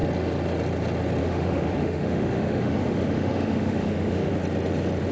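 Engine of a small vehicle towing a loaded canoe over snow, running steadily as a low drone with an even hiss over it.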